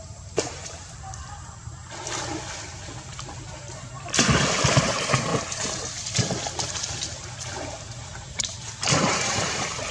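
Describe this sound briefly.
Water splashing and sloshing as a monkey moves about in a shallow pool.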